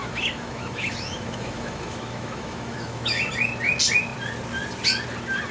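Small caged parakeets chirping in short calls, with a quick run of falling chirps about halfway and two sharp, higher calls soon after, over a steady low hum.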